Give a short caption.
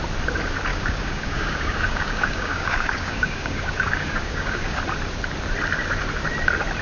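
Kayak paddle strokes on calm water: soft, irregular dips, drips and splashes from a double-bladed paddle, heard faint and muffled over a low rumble.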